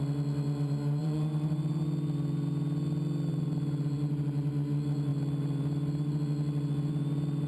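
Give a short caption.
Electric motors and propellers of a multicopter, heard close up from a camera mounted on it, buzzing loudly and steadily in flight.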